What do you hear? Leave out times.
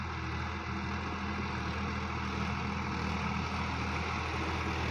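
Sonalika DI-50 RX tractor's diesel engine running steadily under load as it pulls a tillage implement through dry soil.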